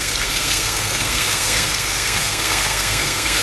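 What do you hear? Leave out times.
Chopped onions and green chilies sizzling steadily in hot soybean oil in a frying pan.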